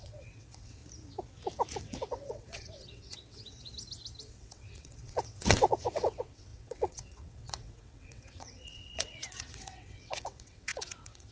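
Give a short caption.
Scattered sharp taps and clicks of a southern yellow-billed hornbill's bill pecking seed from a feeder jar on a tree stump. Short high whistled bird notes come now and then.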